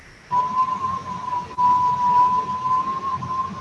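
A steady, high-pitched whistle-like tone starting about half a second in and holding one pitch, wavering slightly near the end.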